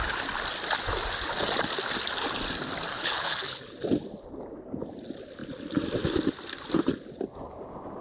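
Water splashing and running in a shallow stream as a person scoops and splashes it over a muddy caving suit to wash it clean. About three and a half seconds in it drops to a quieter background with several dull knocks and thumps, then cuts off suddenly near the end.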